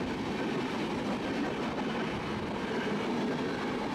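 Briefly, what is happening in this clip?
Rajdhani Express coaches rushing past on the next track, a steady loud rumble and clatter of wheels over the rails.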